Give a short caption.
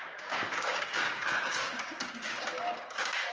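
Stiga Play Off rod table hockey game in play: a constant, irregular clatter of clicks and knocks as the metal control rods are pushed, pulled and twisted, the plastic players spin, and the puck strikes the players and boards.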